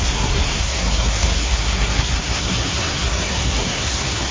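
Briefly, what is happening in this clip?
Steady rushing noise heard from a moving train carriage: air streaming past the open window and over the microphone along with the train's running noise.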